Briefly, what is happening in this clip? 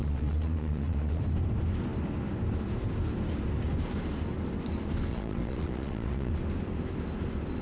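Cabin noise of a moving city bus heard from a passenger seat: a steady low drone and rumble of engine and road, with a faint steady hum above it.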